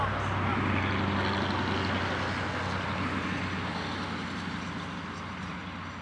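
An engine running at a steady pitch with a low hum, slowly fading away.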